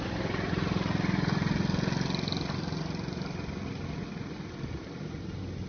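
An engine running with a low, steady drone that swells from about a half to two and a half seconds in and then eases off.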